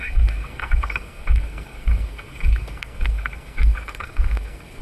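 Footsteps at an even walking pace, about two a second, each a dull thump picked up by a body-worn camera, with light clicking between the steps.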